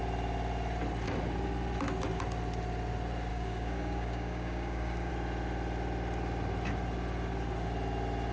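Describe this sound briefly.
Radiator-cooled engine driving a homemade vertical log splitter's hydraulics, running steadily with its note shifting slightly a few times.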